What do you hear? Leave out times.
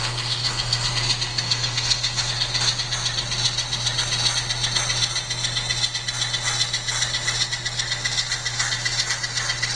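Diesel switcher engine sound from the factory DCC sound decoder of an N-scale Atlas ALCO S-2, played through the model's small speaker, running steadily with a rattly, hissy tone.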